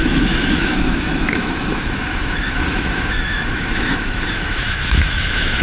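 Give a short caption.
Steady hiss and scrape of sliding fast down a groomed ski run, heard close to the microphone.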